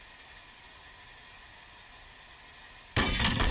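CRT television picture tube imploding: a sudden loud bang a little over two and a half seconds in, followed at once by glass shattering and debris clattering as it dies away.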